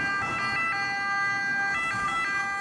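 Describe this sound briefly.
Italian ambulance's two-tone siren, alternating between two steady pitches as the ambulance approaches and passes.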